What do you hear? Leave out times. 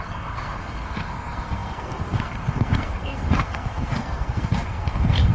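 A horse's hoofbeats cantering on sand arena footing.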